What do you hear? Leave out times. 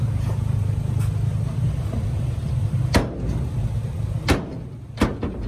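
Komatsu D51PX bulldozer at work.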